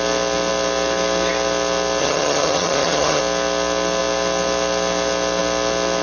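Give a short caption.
Steady electrical mains hum with a buzzy stack of overtones, unchanging in level throughout.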